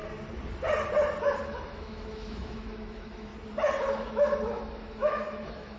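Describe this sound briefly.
Dogs barking at a monkey to drive it away: short, sharp barks in groups of two or three with pauses between them.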